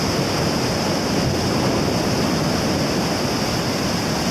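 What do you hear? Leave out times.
Lagoon floodwater rushing out through a breached sand dyke into the sea, a steady, unbroken rush of churning water mixed with surf.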